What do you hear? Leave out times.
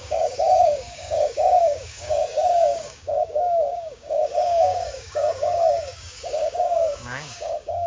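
Spotted doves of the Malaysian strain cooing, a steady run of short, repeated coos without a break.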